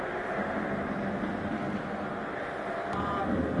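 Steady background ambience of a football match broadcast, an even hiss of stadium and pitch noise with no crowd cheering. A faint short call or shout comes about three seconds in.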